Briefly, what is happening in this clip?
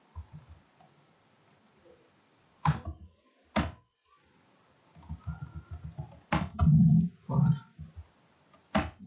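Computer keyboard being typed on in short, irregular bursts.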